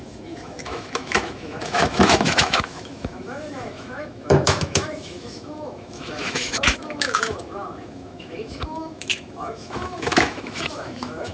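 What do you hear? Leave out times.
Eggs being cracked and handled over a plastic mixing bowl: scattered sharp knocks and clicks of shell against the rim.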